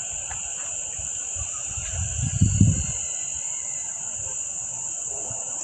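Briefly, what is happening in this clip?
Steady high-pitched drone of insects.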